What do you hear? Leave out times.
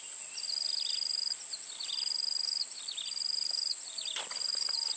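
Outdoor swamp ambience: a steady high-pitched insect drone.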